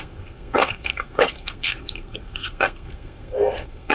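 Close-miked mouth chewing sea grapes (Caulerpa racemosa), the small seaweed beads bursting as sharp pops and crunches about every half second, with a softer, longer sound about three and a half seconds in.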